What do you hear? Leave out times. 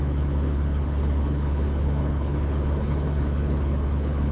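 Socata TB9 Tampico's four-cylinder Lycoming O-320 engine and propeller droning steadily in cruise power, heard from inside the cockpit.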